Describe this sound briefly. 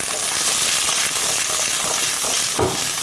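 Butternut squash cubes sizzling steadily as they fry in hot oil with garlic in a wok, with a few short knocks as the wok is handled and tossed.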